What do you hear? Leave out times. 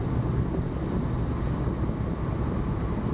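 Steady engine and tyre road noise heard from inside a car's cabin while driving through a road tunnel.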